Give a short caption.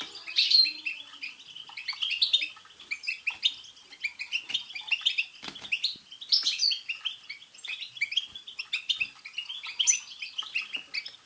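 Several European goldfinches twittering together: a continuous, dense chatter of quick notes.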